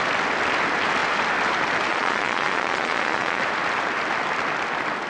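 A large audience applauding, a dense, even clapping that tapers off near the end.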